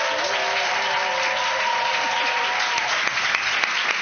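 Audience clapping loudly, with several voices holding long cheers that stop about three seconds in while the clapping goes on. The noise is a show of approval, rated by how loud it is.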